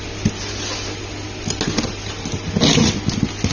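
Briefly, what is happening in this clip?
A cardboard shipping box being opened: packing tape is slit and torn along the seam, the flaps are pulled open and the plastic wrapping inside rustles.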